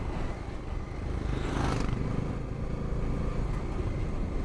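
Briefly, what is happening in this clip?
Bajaj Dominar 250 single-cylinder motorcycle running steadily on the road, with a continuous low rumble of engine and wind.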